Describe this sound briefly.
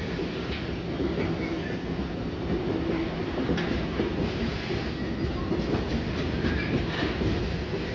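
Freight train of tank wagons rolling past at close range: a steady noise of steel wheels on rail, with frequent small clicks and clacks from the wheels.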